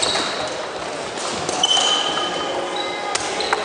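Badminton rally: a few sharp racket strikes on the shuttlecock, and short high squeaks of court shoes on the wooden sports-hall floor.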